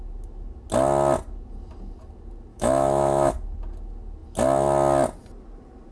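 Vacuum desoldering tool's suction pump buzzing in three short bursts, each about half a second long and about two seconds apart, with a hiss of air as it sucks molten solder out of the IC's pin holes.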